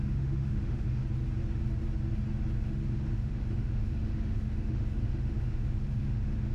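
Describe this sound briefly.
Ford 5.0-litre V8 of a 1986 Mustang GT running just after starting, heard from inside the cabin.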